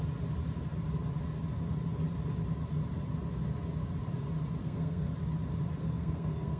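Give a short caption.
Gas-fired steam boiler's burner firing, a steady low rumble with a faint steady high tone above it.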